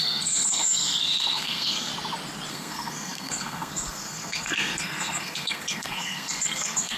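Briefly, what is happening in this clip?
Cooking pot frying over a fire.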